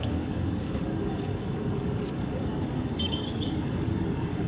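Steady traffic noise and street bustle, with a short clink just after the start.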